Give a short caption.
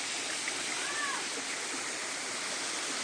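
Steady rushing of a waterfall, with faint voices under it.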